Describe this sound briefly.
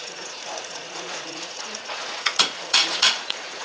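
A small amount of water heating in an aluminium Pepsi can on a gas burner, not yet steaming: a steady sizzling hiss.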